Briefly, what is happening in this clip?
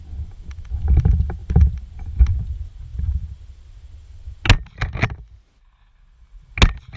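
Footsteps through dry grass with wind rumbling on the microphone.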